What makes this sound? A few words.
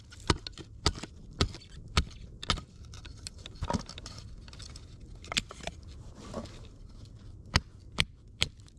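knocking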